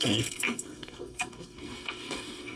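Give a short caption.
Stainless mesh basket of a marine sea strainer clinking and scraping against its bronze housing as it is handled and lifted out.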